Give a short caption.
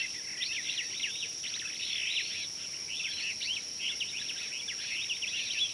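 Outdoor bush ambience: a dense, continuous chorus of many small bird chirps and calls, over a steady high-pitched whine.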